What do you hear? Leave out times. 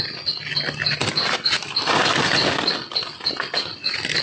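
Dry leaf litter crackling and rustling as a hand digs through it to pull up a mushroom.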